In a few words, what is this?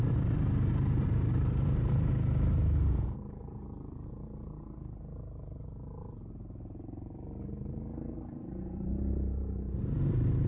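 ATV engine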